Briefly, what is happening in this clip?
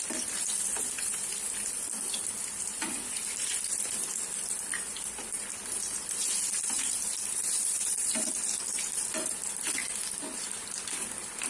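Battered potato chops (aloo chop) deep-frying in hot oil: a steady high sizzle.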